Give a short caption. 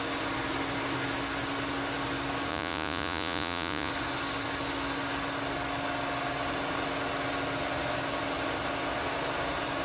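Steady hum of the Bridgeport milling machine running, one fixed tone.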